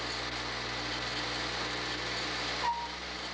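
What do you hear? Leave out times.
Steady loud hiss with a low hum from an old film soundtrack running under a countdown leader.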